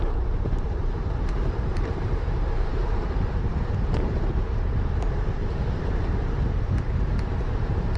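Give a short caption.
Steady wind buffeting on a handlebar-mounted GoPro Hero 9's microphone over the rumble of road-bike tyres rolling on tarmac, with a few faint ticks from road vibration.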